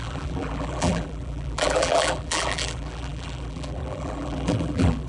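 Small objects being rummaged and handled in a bag: a knock, then a burst of clattering and rustling about halfway through, and another knock near the end, over a steady low hum.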